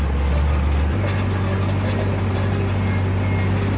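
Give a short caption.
Heavy diesel engine of earthmoving machinery running under changing load, its deep note stepping up and down in pitch.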